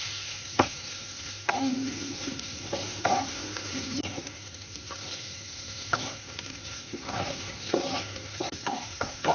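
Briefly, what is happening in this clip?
Diced pork belly and shallots sizzling in a hot nonstick frying pan, stirred with a wooden spoon and a slotted spatula that click and scrape against the pan.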